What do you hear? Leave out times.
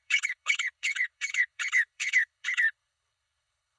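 Grey francolin calling: one note.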